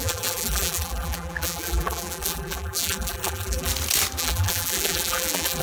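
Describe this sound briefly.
Gift wrapping paper crinkling as a wrapped gift box is unwrapped by hand.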